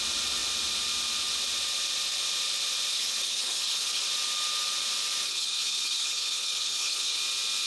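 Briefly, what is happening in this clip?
Belt grinder running with a steel sword blade pressed against its small contact wheel, grinding the fullers: a steady high hiss with a few thin steady tones.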